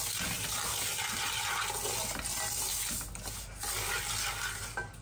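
Slotted wooden spatula stirring and scraping roasted semolina around a large metal pot, in a run of repeated scratchy strokes.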